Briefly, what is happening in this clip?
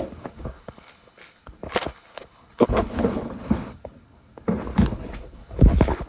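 Rustling handling noise and soft knocks in three short bursts.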